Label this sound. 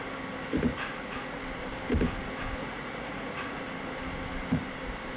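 clicks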